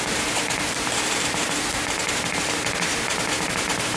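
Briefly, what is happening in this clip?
Graphite pencil writing on paper.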